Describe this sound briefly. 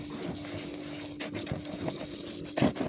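A hand rubbing and squeezing coarse semolina soaked with melted fat in a bowl.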